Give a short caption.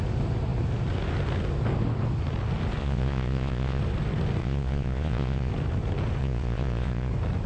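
KTM 1290 Super Duke GT's V-twin engine running at steady, easy revs while riding, under a heavy steady low rumble.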